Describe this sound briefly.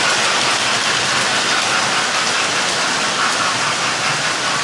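Several model trains running at once around a layout's tracks: a steady, dense rattle and clicking of small wheels on the rails.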